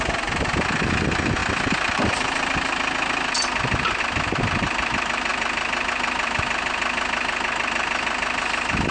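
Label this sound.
tractor engine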